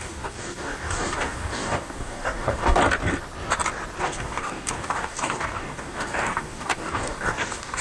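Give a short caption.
Handling and assembly noise of a tripod and metal telescopic camera crane: scattered clicks, knocks and light metallic rattles as the parts are fitted together.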